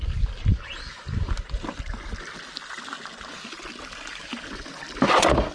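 Water sloshing and lapping against a boat's hull in low, irregular rumbles, with one louder splash about four and a half seconds in.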